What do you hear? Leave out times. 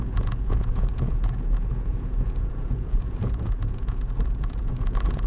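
Car driving along a street, heard from inside the cabin.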